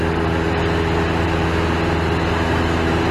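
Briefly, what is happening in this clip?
Single-engine piston training airplane's engine and propeller heard from inside the cockpit in flight: a loud, steady drone that holds one pitch throughout, over a rush of air noise.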